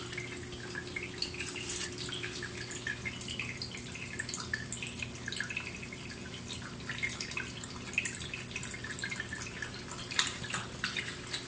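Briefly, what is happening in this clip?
MOSPRO pet water fountain running nonstop, water trickling and dripping from its flower-shaped top.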